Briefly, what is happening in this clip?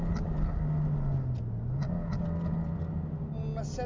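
Turbocharged 2.2-litre stroker flat-four of a 1999 Subaru Impreza GC8, with equal-length stainless headers and a 76 mm exhaust, heard from inside the cabin while it is driven hard.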